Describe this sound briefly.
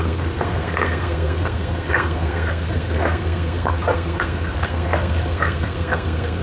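Close-up eating sounds: chewing and biting food, heard as irregular crisp clicks and crackles, over a steady low hum.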